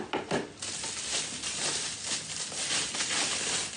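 Three sharp knocks of things being handled and set down, then a continuous crinkling rustle of packaging being handled.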